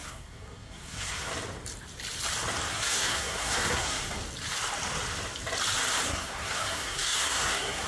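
Water sloshing and splashing in a metal stock tank as a tiger settles down into it, coming in several surges as the water washes over the rim. A low rumble of wind on the microphone runs underneath.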